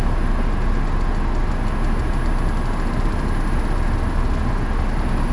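Steady low rumble and hum of running machinery, with a few faint steady tones above it, from the powered-up CNC bridge saw as its head lifts on the Z axis.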